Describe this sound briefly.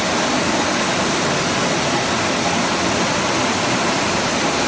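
Large milling machine running: a steady, unchanging whirring noise with no cutting or knocks.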